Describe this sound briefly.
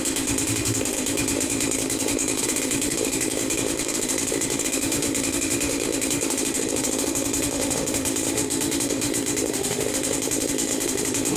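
Chainsaw engine running steadily.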